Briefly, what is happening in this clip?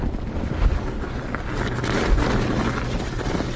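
Norco Optic mountain bike rolling over a snowy trail on Schwalbe Ice Spiker studded tyres: steady tyre and drivetrain rumble with wind on the microphone, and a few sharp knocks and rattles as the bike goes over bumps.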